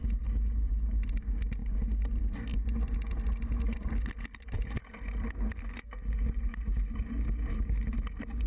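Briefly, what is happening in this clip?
Mountain bike riding a dirt singletrack, heard through a handlebar-mounted GoPro: loud low wind buffeting and rumble on the microphone, with frequent knocks and rattles as the bike goes over bumps.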